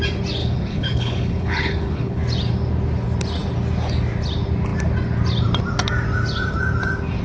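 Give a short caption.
Birds chirping and calling: many short chirps.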